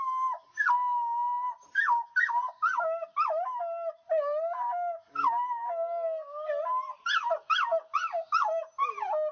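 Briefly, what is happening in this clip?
Young wolf pups howling in chorus: a long falling howl.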